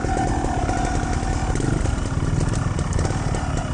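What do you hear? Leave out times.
Trials motorcycle engine running at low, varying revs as the bike is ridden.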